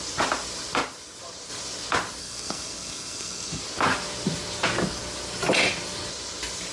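Irregular knocks and clatters in a stockpot as pieces of raw pork butt go into hot garlic and sesame oil, over a faint steady sizzle.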